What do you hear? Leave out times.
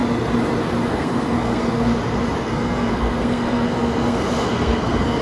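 700 series Hikari Rail Star shinkansen rolling past the platform at low speed: a steady rumble of the cars with a low hum.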